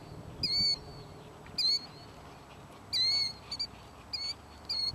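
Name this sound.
bird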